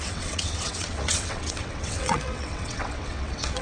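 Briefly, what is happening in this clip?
Large knife chopping a whole carp on a wooden board: irregular sharp knocks as the blade cuts through rib bones and backbone and strikes the board, over a steady low background rumble.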